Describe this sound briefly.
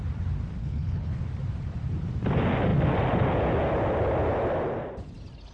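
Deep rumbling of erupting volcanic lava.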